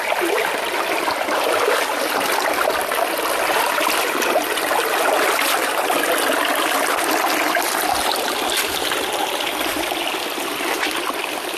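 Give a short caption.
Shallow rocky stream trickling steadily over stones, with a few sharp knocks.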